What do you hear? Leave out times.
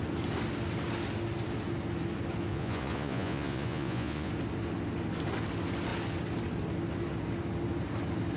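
A container ship's bow wave rushing and splashing steadily along the hull.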